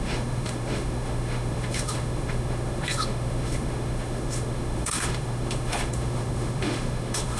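Close mouth sounds of chewing a Lotte White Cookie Pepero biscuit stick: faint, irregular crunches and clicks, a few louder ones partway through and near the end.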